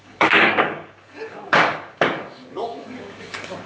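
Carom billiard balls struck by the cue and knocking against each other and the cushions during an artistic-billiards shot: a sharp, loud clack about half a second in, then two more just before and just after two seconds, with lighter knocks between.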